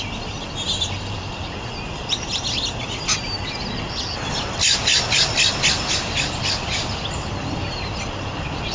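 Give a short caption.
Small songbirds chirping in scattered bursts.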